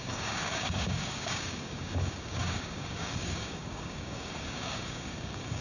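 Two grapplers scuffling on a mat: bodies and limbs rustling and shifting, with a few soft thuds, the clearest about a second in and again a little after two seconds.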